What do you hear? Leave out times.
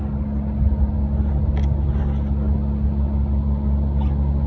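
A steady low machine hum, with a few faint knocks and rustles.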